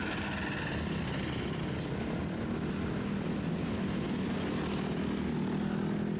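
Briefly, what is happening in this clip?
CC201 diesel-electric locomotive running as it pulls away over a level crossing.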